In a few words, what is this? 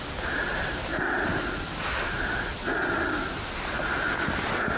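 breathing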